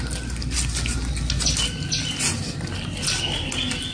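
Baby monkey chewing grilled corn kernels: faint, scattered small clicks and crunches.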